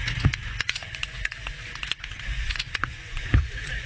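Motorcycle ridden slowly on a wet road in rain: a low steady rumble under a hiss of rain, with scattered sharp taps and one louder knock about three and a half seconds in.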